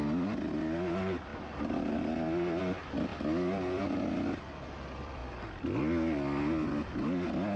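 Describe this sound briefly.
Husqvarna TE150 two-stroke enduro bike engine revving up and down in short throttle bursts.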